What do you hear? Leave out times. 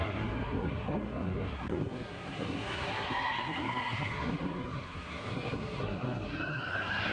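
Jet airliners' turbofan engines on the runway, running loud and steady.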